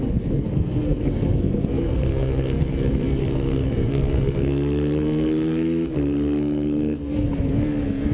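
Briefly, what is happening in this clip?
KTM Duke 125's single-cylinder engine at high revs, its pitch climbing through each gear and dropping suddenly at every upshift, with slower falls where it slows for corners. A steady rushing hiss runs under it.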